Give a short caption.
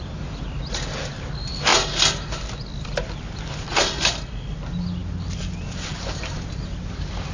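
Sharp, short knocks and clicks, several of them.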